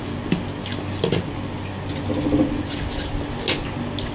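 Eating sounds: wooden chopsticks clicking and scraping against plastic takeaway containers, with soft chewing. There are a few sharp clicks, the loudest a little past three and a half seconds in, over a faint steady room hum.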